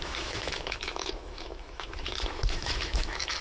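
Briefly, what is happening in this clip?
Cats eating dry kibble from a plate.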